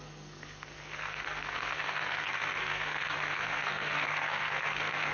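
Audience applauding after a band's number. The clapping starts about a second in, builds quickly and then holds steady, with a faint steady hum underneath.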